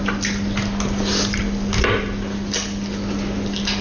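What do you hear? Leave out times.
Metal forks clinking and scraping on plates, with the wet chewing and slurping of people eating noodles and fried food.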